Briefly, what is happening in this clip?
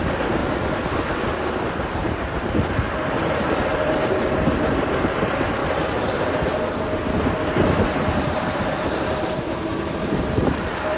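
Heavy diesel machinery, a motor grader at work spreading gravel, running steadily with a dense, even rumble.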